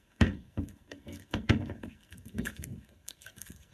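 Hands working at a hard-to-open metal card tin and its plastic packaging: irregular clicks, taps and knocks, the loudest about half a second in and again near the middle.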